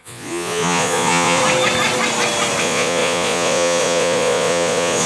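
Canister vacuum cleaner switched on: the motor starts abruptly and spins up, its whine rising briefly and then holding steady with air rushing through the hose.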